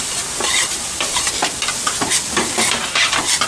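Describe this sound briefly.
Egg fried rice sizzling on a flat iron griddle while metal spatulas scrape and clack against the plate in quick, irregular strokes.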